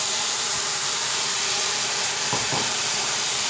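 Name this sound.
sizzling water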